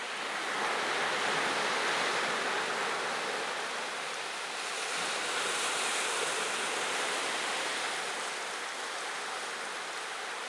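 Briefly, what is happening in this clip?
Ocean surf washing onto a sandy shore and rocks.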